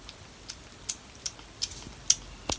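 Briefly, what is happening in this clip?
Kitten crunching dry cat food: faint, irregular sharp clicks and crunches, a dozen or more scattered through.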